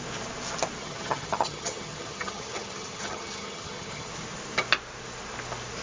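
Honey bees buzzing in a steady hum as they stream out of freshly unplugged hive entrances, with a few scattered sharp ticks, the loudest pair about four and a half seconds in.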